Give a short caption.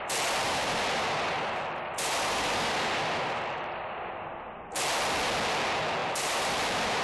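VZ2008 rifle, a US-built copy of the Czech vz. 58 in 7.62×39 mm, fired at a slow, steady pace.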